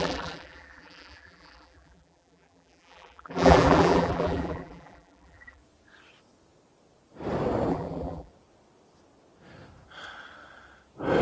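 A person breathing heavily through a Skype call: four loud, noisy breaths or gasps, each about a second long and roughly four seconds apart, with fainter breathing between them.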